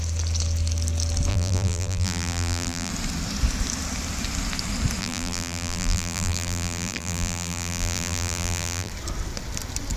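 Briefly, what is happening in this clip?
Seafood sizzling on a hot steel plancha over a wood fire, a steady hiss with occasional low thumps.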